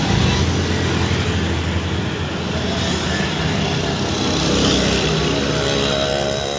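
Road traffic: scooters and motorcycles passing close by, their engines making a steady low rumble. A droning engine note joins near the end.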